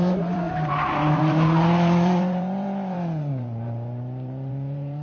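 Rally car engine held at high revs through a hairpin, with a harsher rasp for a second or so. About three seconds in the revs drop steeply, then climb steadily again as the car accelerates away.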